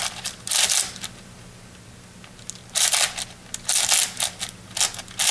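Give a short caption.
An 8x8 puzzle cube's plastic layers being turned by hand: quick runs of clicking and clacking turns, with short pauses between the runs.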